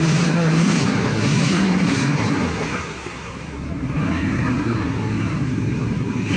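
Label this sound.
car engine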